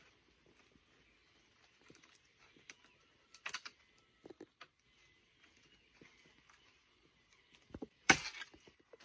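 Scattered light clicks and knocks, with a sharp, louder crack about eight seconds in and a few more knocks just after.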